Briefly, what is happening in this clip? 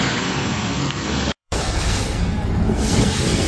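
Steady machine hiss with a faint low hum from a tandem press brake's hydraulic system running.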